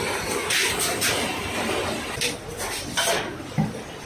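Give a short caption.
Hollow knocks and clatter of a large plastic plant pot being handled and set down on a wooden table.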